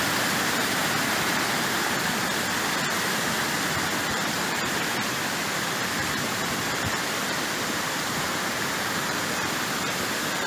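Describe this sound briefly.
Muddy rainwater torrent rushing and cascading over rocks.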